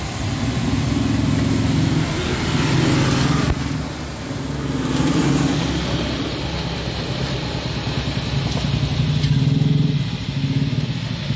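Motorcycle engines running, the sound swelling and fading several times.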